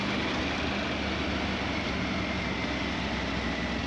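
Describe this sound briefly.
Motorcycle engine running on the move, its pitch rising and falling several times with throttle and gear changes, over a steady rushing noise.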